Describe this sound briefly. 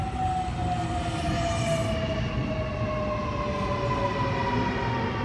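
Sydney Trains M set (Millennium) electric train pulling into the platform, its motor whine falling steadily in pitch as it slows to a stop, over a low rumble of wheels on rail.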